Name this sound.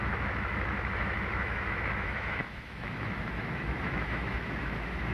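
rumble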